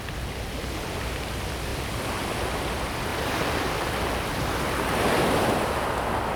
崁頂, Tamsui Dist., Taiwan - waves
at the seaside, Sound waves
Zoom H2n MS+XY
5 April 2016, ~18:00